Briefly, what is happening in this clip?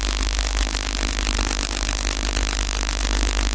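Steady low hum under a constant hiss, with no changes or separate events.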